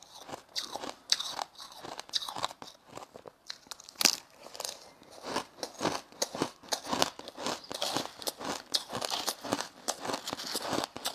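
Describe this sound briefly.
Crushed shaved ice being bitten and chewed in the mouth, a continuous dense stream of crisp crunches and crackles.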